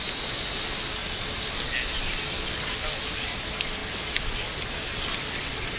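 Outdoor insect chorus: a steady high-pitched drone that holds on one pitch, with a few faint ticks.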